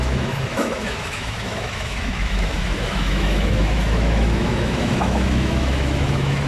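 A motor vehicle engine running: a steady low rumble that grows louder in the middle, with a faint click about half a second in.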